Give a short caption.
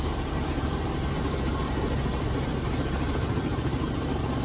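Helicopter engine and rotor running steadily, heard from inside the cabin as a constant low hum with a steady drone.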